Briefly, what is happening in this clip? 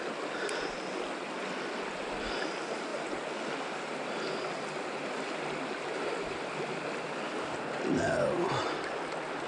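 Shallow, rocky stream flowing, a steady rush of water.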